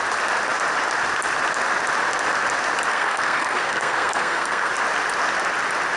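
Audience applauding steadily after a chamber orchestra and choir performance.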